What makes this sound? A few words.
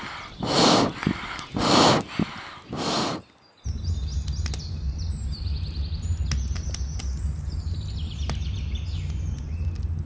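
birds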